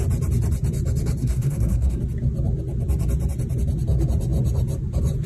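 Red coloured pencil shading on paper: a faint, steady scratching of quick, repeated hatching strokes.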